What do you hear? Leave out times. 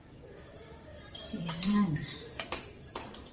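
Light, scattered clicks and scrapes of metal utensils against a plastic container as a block of set coconut-milk gelatin is scraped into shreds.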